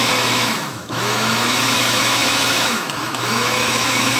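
Countertop electric blender running at speed, mixing a thick cake batter of flour, cornstarch, eggs, oil and lemon juice. Its motor slows briefly twice, about a second in and again near three seconds, then picks back up.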